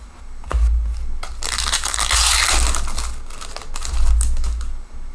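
An Upper Deck hockey card pack's wrapper being torn open and crinkled by hand, loudest for about a second and a half near the middle, with short ticks of cards being handled before and after.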